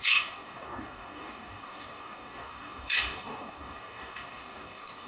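Three short metallic clicks from a thin steel tool and the piston rings against the bottom edge of a Yezdi/Jawa cylinder barrel, as the rings are pressed in and the barrel is eased down over the piston. The first, just after the start, is the loudest; the second comes about three seconds in, and a smaller, higher tick comes near the end.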